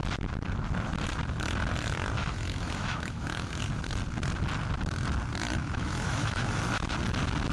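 Suzuki RM250 two-stroke single-cylinder motocross bike running hard on a dirt track, mixed with other motocross bikes close by. Wind buffets the microphone.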